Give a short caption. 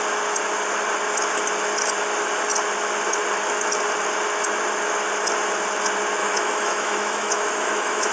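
Low, steady background hiss with a faint hum (room tone through the microphone), dotted with faint, short, irregular ticks.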